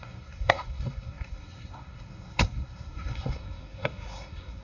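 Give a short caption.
Knife cutting raw meat on a wooden cutting board: wet slicing with irregular sharp taps and knocks of the blade and meat against the board, about nine in all.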